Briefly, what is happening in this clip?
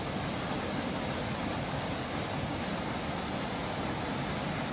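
Steady rushing of a small waterfall, water spilling over a rock ledge and splashing into a pool below.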